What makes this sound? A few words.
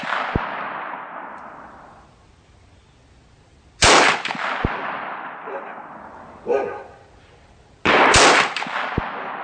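rifle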